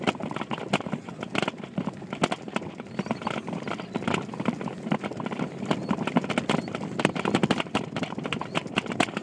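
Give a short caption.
Mountain bike rattling and clattering over a bumpy dirt track, picked up by an iPhone 4 in a LifeProof case on a handlebar RAM mount.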